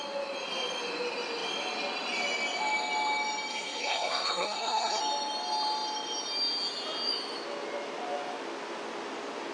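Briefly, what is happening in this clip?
JR West 207 series electric train pulling into a station and braking to a stop: wheels clicking over rail joints and the motors' electric whine falling in pitch as it slows.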